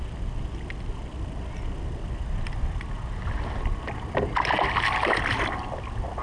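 A hooked crappie thrashing and splashing at the surface as it is scooped into a landing net, a short burst of splashing about four and a half seconds in.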